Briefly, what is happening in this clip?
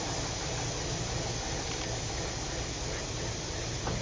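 ALCO T6 diesel switcher locomotive idling: a steady low rumble under a constant hiss.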